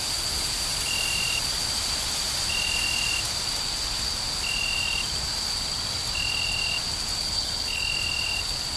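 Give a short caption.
Woodland insect chorus at dusk: a steady, high-pitched drone of crickets.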